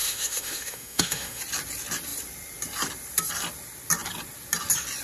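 Spatula stirring and scraping scrambled eggs in a metal skillet over a light sizzle, with sharp scrapes and knocks against the pan at irregular intervals, roughly once a second.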